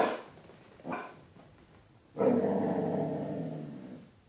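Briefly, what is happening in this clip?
Basset hound barking at his own reflection in the window glass: two short barks.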